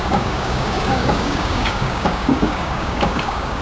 berlin, schwarzer kanal, inside the tent - berlin, schwarzer kanal, inside the tent
ambient people, tent, rain, construction